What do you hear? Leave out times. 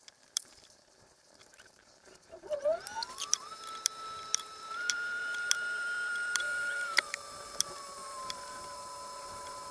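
Scattered clicks and taps of epoxy bottles, tools and wooden ring blanks being handled on aluminium foil while the rings are glued up with two-part epoxy.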